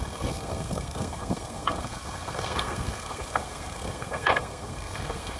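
Wind buffeting the microphone over the wash of sea water against a small boat's hull, with a few short sharp knocks, the loudest about four seconds in.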